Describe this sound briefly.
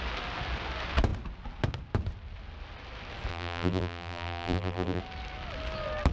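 Aerial fireworks display bursting: a string of sharp bangs, several in quick pairs, over a steady noisy hiss.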